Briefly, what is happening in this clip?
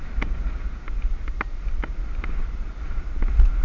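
Wind buffeting the microphone of a head-mounted action camera on a moving bicycle: a steady low rumble with a fainter higher hiss and occasional light clicks.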